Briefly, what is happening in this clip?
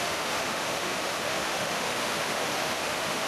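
Fast mountain stream rushing in whitewater over boulders: a steady, loud rush of water with no breaks.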